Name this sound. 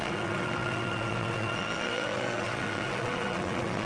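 race car engine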